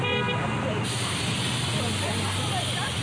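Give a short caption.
Busy city street traffic with passers-by talking nearby.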